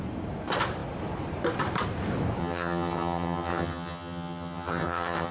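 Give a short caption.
Irregular knocks and clicks of a person climbing down a ladder, in small clusters over a low steady hiss.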